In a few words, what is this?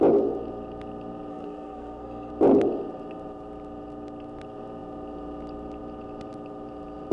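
cowfish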